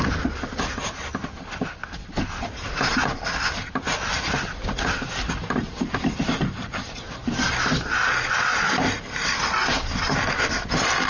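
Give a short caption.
Gloved hands handling engine intake parts: irregular rubbing and scraping with small clicks and knocks of plastic and metal.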